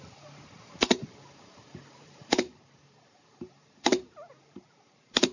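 Pneumatic brad nailer firing five sharp shots, about one every second and a half, driving brads into wood slats, with small clicks of the tool being repositioned between shots.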